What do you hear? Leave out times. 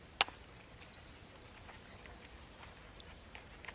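A leather belt and knife sheath being handled: scattered small clicks and rustles.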